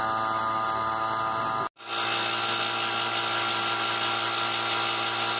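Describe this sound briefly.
Electric refrigeration vacuum pump running steadily with an even mechanical hum, evacuating a freezer's sealed refrigerant system to draw out air and moisture.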